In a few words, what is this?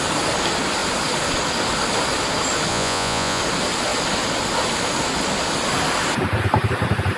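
water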